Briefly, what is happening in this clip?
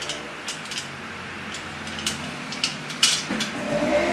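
A series of sharp plastic clicks and taps as the parts of a ring light are handled and fitted together, over a faint steady low hum.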